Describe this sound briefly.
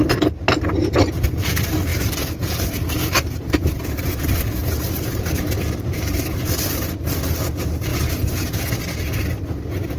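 Kitchen cleaning sounds: a steady rush of running tap water with frequent clinks and knocks of metal hob grates and dishes being handled. The sound stops and starts abruptly several times.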